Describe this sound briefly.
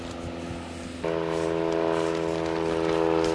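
Light propeller aircraft towing an advertising banner, its engine droning steadily at one pitch.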